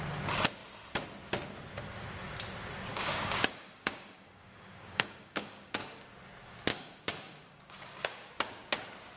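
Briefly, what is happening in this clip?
Hammer blows on a bamboo frame during assembly: irregular sharp knocks, some in quick runs of two or three.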